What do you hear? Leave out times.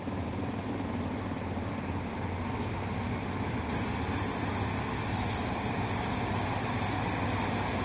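GE diesel-electric locomotive GEA 4560 pulling a passenger train away from the station.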